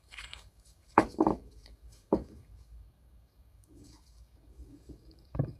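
Handling knocks of small door-closer parts, a metal cup and a washer, under gloved hands: a few short, sharp knocks, two close together a little over a second in and another about a second later, then one more near the end.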